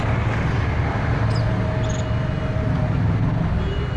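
Steady low outdoor background rumble, like street traffic, with a couple of faint short high chirps about a second and a half and two seconds in.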